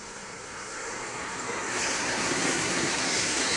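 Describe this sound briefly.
Automatic car wash running: a steady rushing of water spray and machinery that grows louder.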